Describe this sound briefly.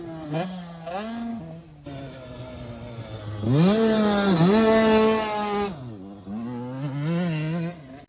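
Motocross dirt bike engine revving up and down through its gears as the bike rides around a dirt track, in four loud runs with the engine fading between them.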